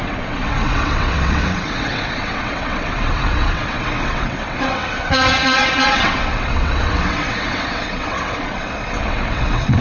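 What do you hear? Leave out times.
Diesel engine of a CAT wheel loader with a log grapple running steadily as it unloads logs from a logging truck.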